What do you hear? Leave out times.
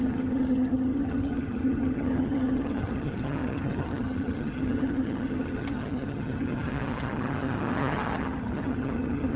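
Electric unicycle rolling along a street at a steady speed: a constant hum from its hub motor over tyre rumble and wind on the microphone.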